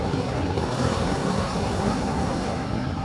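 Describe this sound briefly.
Motor and propeller of a small foam remote-control airplane, driven by a motor from an Apex toy drone, giving a thin steady whine as it flies overhead. A dense low rumble of wind on the microphone lies under it.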